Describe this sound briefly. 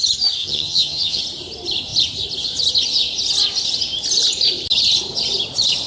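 A chorus of many small birds chirping and twittering in quick, overlapping calls, over a low rumble.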